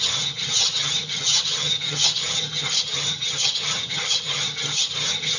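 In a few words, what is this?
knife sharpening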